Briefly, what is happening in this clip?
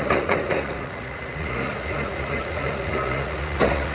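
Locust skid steer loader's engine running while the loader works its bucket at a dirt pile.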